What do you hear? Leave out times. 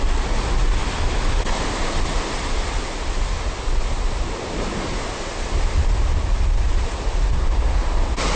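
Sea surf breaking and washing up a black sand beach, a steady hiss that swells and ebbs with each wave, with gusts of wind rumbling on the microphone.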